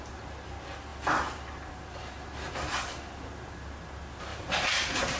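Knife cutting on a wooden chopping board: a few scattered knocks, the loudest about a second in, with fainter taps later.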